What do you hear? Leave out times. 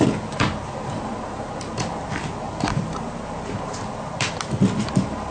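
Plastic K'nex rods and connectors clicking and tapping as pieces are handled and snapped onto the model truck's frame: faint, irregular sharp clicks, a dozen or so.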